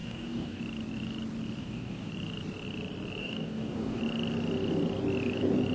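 A car approaching along a dirt road: its engine is a low hum that grows steadily louder. Over it runs a high, even chirping, about two to three chirps a second.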